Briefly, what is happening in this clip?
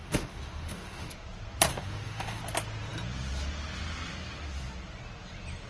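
Metal-on-metal clinks as a lathe chuck key is worked and pulled from the chuck and the steel bar is handled.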